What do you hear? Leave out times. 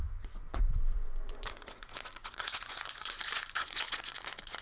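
Hockey card pack wrapper being torn open and crinkled.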